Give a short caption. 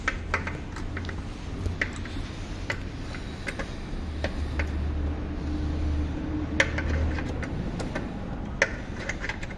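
Scattered metallic clicks and clinks of a 10 mm open-end wrench and bolts against a scooter's front mudguard as the mudguard is fastened on.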